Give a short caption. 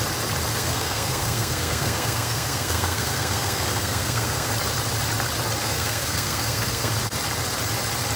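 Tomato sauce simmering and bubbling in a frying pan on a gas burner, over a steady low hum.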